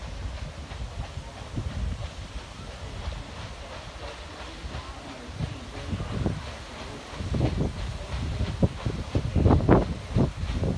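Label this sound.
paddle steamer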